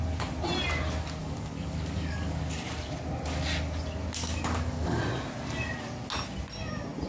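Sharp metal clicks and knocks as a small reverse gearbox and its cable are handled and positioned, the loudest about four seconds in and a few more near the end. Under them runs a steady low hum, with short high falling animal calls now and then.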